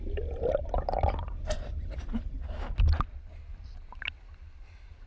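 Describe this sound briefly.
Pool water gurgling and splashing around the camera as it comes up through the surface.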